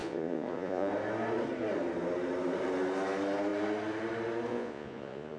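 A motor vehicle engine running loudly at steady revs, with a brief dip and rise in pitch about one and a half seconds in, stopping about four and a half seconds in.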